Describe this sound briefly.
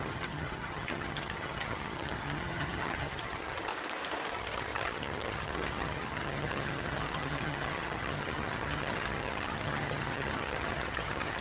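Rain falling steadily, heard faintly as an even hiss scattered with small ticks of drops.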